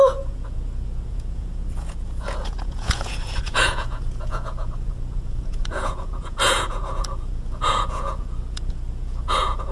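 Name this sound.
breathing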